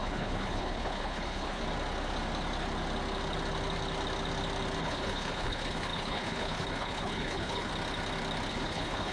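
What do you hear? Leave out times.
2000 Mack DM690 concrete mixer truck's diesel engine idling steadily.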